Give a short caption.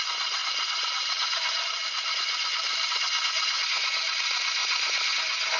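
Small full-metal four-cylinder model engine kit running, its parts giving a steady high-pitched mechanical whir with a fast, even rattle.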